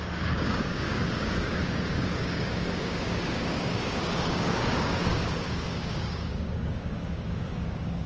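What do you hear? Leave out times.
Small ocean surf breaking and washing up a sandy shore.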